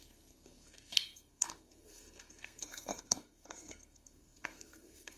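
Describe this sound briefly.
A person biting and chewing pieces of dry edible clay (Turkestan clay tiles) close to the microphone, with irregular sharp crunches between softer chewing as the clay turns to paste in the mouth.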